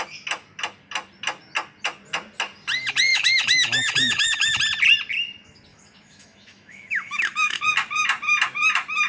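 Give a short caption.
Javan myna (jalak kebo) singing.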